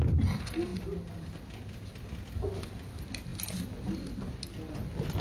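Sheets of paper and notes being gathered up at a pulpit microphone: a loud bump and rustle right at the start, then faint rustling and small knocks.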